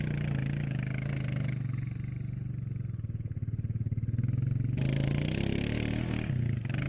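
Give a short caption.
Honda quad bike's single-cylinder four-stroke engine working up and down a steep grass hill in four-wheel drive, its pitch rising and falling as the throttle is opened and eased.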